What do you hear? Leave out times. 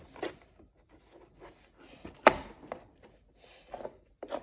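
Hands handling a plastic dollhouse bed, a doll and a small fabric blanket: rubbing and rustling with irregular light plastic taps and clicks.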